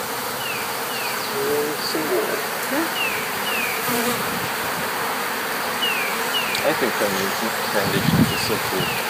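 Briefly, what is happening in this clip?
Honeybees buzzing steadily around an opened hive as its frames are handled.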